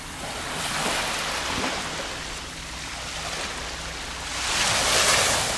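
Gentle waves lapping on a sandy beach: a small wash of surf swells about a second in, and a louder one near the end.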